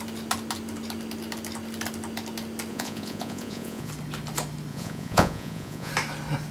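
Typing on a computer keyboard: irregular key clicks, with a few louder strokes in the second half.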